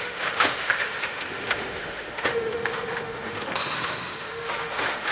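Stiga table hockey game in play: irregular plastic clicks and knocks from the rods, figures and puck. A steady tone sounds for about a second partway through.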